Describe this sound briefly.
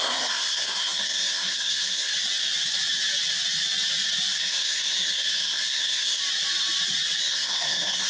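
Macaques splashing as they swim in a pond, with a few faint short squeaks, over a steady high-pitched hiss.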